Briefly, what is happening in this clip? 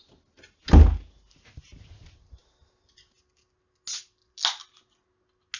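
Close handling sounds: rustling and a few clicks.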